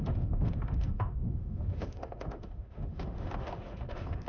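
A run of irregular clicks and knocks, like things being handled, over a steady low wind rumble on the microphone.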